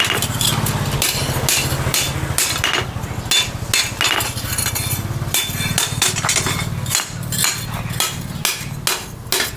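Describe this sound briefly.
Blacksmith's hand hammer forging hot billhook steel on a steel anvil.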